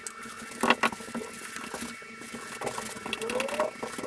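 Small paintbrush dabbing and stroking wet epoxy into the plywood corners, a faint irregular run of soft dabs and scrapes. A sharper knock comes about a second in, and a short rising squeak near the end.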